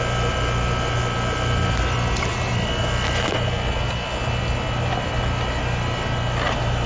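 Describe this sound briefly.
Newly installed central air conditioner's outdoor condensing unit running during start-up checks: compressor and condenser fan give a steady hum, with a few light clicks of handling.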